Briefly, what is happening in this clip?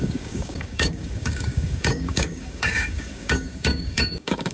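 Knife chopping on a round wooden chopping block, slicing ginger. It makes a string of sharp knocks.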